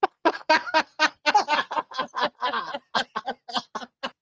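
Laughter: a fast run of short breathy bursts, about five a second, slowly fading.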